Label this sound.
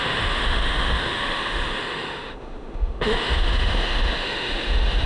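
breath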